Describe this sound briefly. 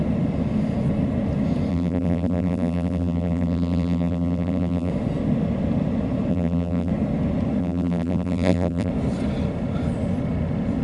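Empty autorack freight cars rolling past, with a steady low rumble of wheels on the rails and a few faint clicks.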